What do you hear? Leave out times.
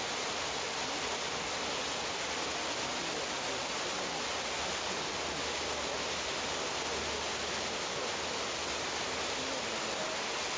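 Turbulent water rushing steadily as an even hiss, with no distinct splashes or knocks.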